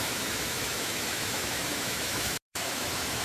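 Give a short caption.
Scattered sharp clicks and knocks over a faint, steady high-pitched whine and a low rumble.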